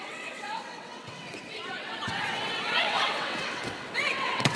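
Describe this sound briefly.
Volleyball rally in an arena: players calling out and a few sharp hits of the ball.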